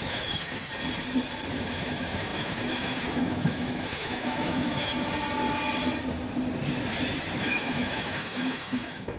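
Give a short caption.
Steel wheels of a passenger train's coaches squealing against the rails as the train rounds a curve: a loud, shrill squeal of several wavering high tones.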